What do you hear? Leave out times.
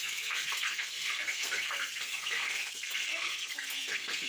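Chopped garlic sizzling in hot oil in a large wok over a wood fire: a steady frying hiss with fine crackles, the first step of sautéing for pancit.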